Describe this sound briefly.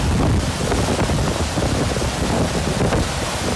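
Swollen, high river water rushing and churning into whitewater: a loud, steady rushing noise, with wind buffeting the microphone.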